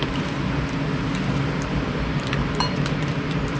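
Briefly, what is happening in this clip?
Metal camping cookware clinking now and then, a utensil tapping against a small pot, over a steady low hum.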